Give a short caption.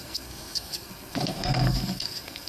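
CNC router spindle winding down.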